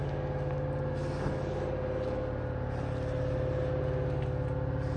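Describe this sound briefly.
An engine idling steadily close by, with a few light clicks and clinks as the load is strapped down.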